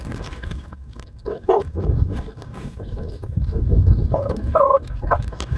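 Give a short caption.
Footsteps crunching on a dirt and gravel road, with low rumble from the handheld camera.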